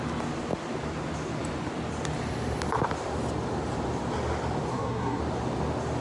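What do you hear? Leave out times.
Handling noise of a phone camera being moved and set down.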